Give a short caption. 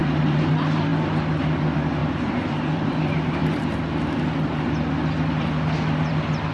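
A steady engine drone at a constant pitch, with faint short bird chirps over it.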